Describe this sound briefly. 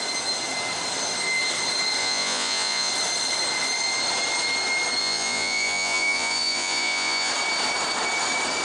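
A rear-engined twin-jet airliner's engines spooling up.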